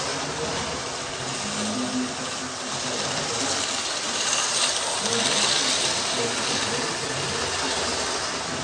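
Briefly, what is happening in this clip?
Toy model train running round a loop of track.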